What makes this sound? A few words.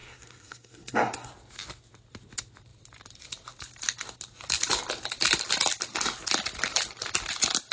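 dog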